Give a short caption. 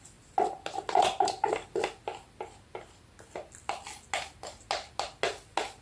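Wooden stir stick knocking and scraping inside a plastic cup of acrylic paint as it is stirred.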